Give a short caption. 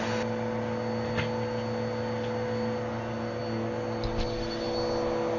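Upright vacuum cleaner running steadily on a shag rug.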